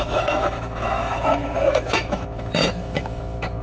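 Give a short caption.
Aluminium mess tin and its wire handle being handled by hand.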